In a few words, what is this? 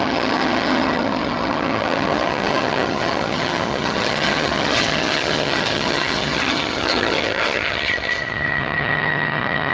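jet airliner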